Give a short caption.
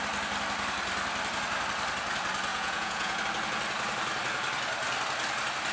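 Harley-Davidson Ultra Limited's V-twin engine with water-cooled heads, idling steadily just after starting.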